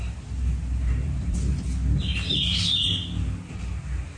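Clear plastic sticker sheets rustling and clicking as they are handled, over a steady low hum. A short run of bird chirps comes about halfway through.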